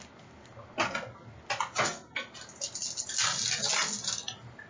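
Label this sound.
card pack wrapper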